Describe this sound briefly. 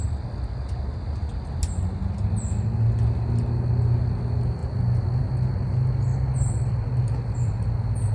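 Outdoor ambience.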